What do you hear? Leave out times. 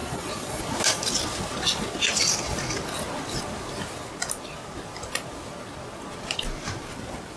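Soft scraping and wet clicks of thick chocolate cake batter being worked and poured from a glass bowl.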